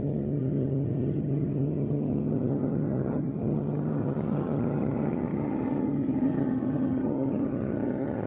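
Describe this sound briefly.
Small road-race motorcycle engine revving hard around a tight circuit. Its pitch climbs and drops over and over as the rider accelerates, shifts and brakes.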